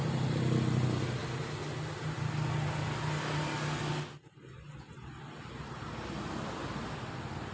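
A vehicle engine running steadily, which cuts off abruptly about four seconds in and leaves a fainter engine hum.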